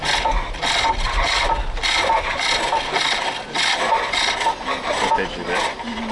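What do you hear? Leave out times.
Hook tool cutting a wooden bowl blank on a pole lathe.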